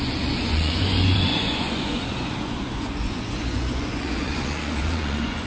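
Road traffic: cars passing on a road, a steady low rumble that swells about half a second in and again later as vehicles go by.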